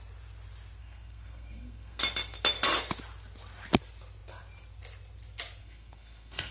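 Hard pump fittings and tools clattering and clinking as they are handled: a loud burst of rattling knocks about two seconds in, one sharp click about a second later, then a few lighter knocks.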